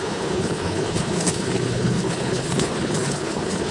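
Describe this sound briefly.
Paper pages of a printed test booklet being turned by hand, a few short rustles over steady background noise.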